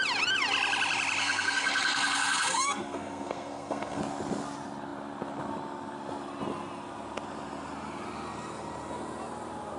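Police-style siren wailing, switching to a rapid yelp, then cutting off about two and a half seconds in; after that, a steady hum of vehicle engines and road noise.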